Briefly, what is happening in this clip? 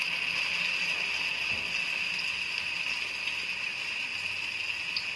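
Flour-coated tofu blocks frying in hot oil in a wok: a steady sizzle with scattered small pops.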